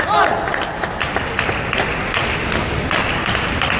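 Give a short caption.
Table tennis balls clicking off tables and bats, many sharp irregular knocks echoing in a large hall.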